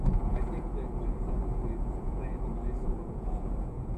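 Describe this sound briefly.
Steady in-cabin road and engine rumble of a car driving through city streets, picked up by a dashcam, with a few brief thumps along the way.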